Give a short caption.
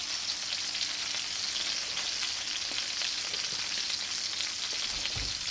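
Burger patties sizzling in a cast-iron skillet.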